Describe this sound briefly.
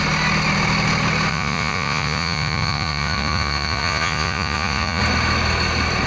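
Pickup truck engine running low and steady at crawling speed as the truck rolls slowly past, towing a float trailer.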